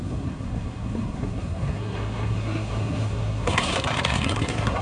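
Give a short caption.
Game-fishing boat's engine drone running steadily under the rush of the wake.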